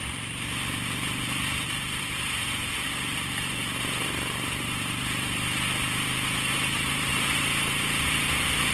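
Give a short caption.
V-twin cruiser motorcycle engine running on the road with wind rushing over the microphone.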